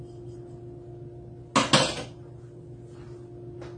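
A metal utensil clanks twice, quickly, against a stainless steel mixing bowl a little under two seconds in, followed by a faint click near the end.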